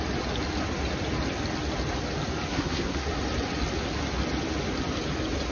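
Steady rushing noise of wind buffeting the microphone over the flowing water of an outdoor hot-spring pool, with a low rumble and no distinct events.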